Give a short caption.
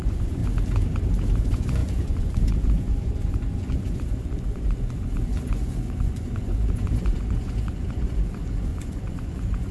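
Steady low rumble of a car driving on a snow-covered road, heard from inside the cabin: tyre and road noise mixed with the engine.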